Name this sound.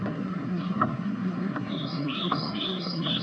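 ticking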